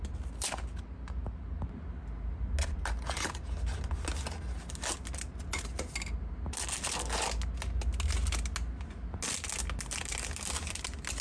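Hands opening a small cardboard blind box, with sharp clicks and scrapes of the flaps. Then a silver foil bag crinkles and is torn open in two longer rustling bursts.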